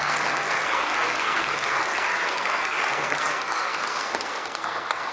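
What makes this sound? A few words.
applause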